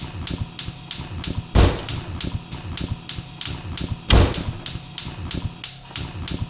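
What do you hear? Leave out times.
Gas hob spark igniter clicking in a rapid, evenly spaced rhythm, like a hi-hat pattern.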